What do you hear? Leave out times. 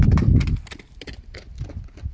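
Miniature donkey's hooves knocking on hard dry dirt as it runs and plays.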